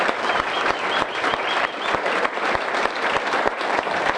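A roomful of people applauding, dense steady clapping, with a string of short high-pitched notes over it from about half a second to two seconds in.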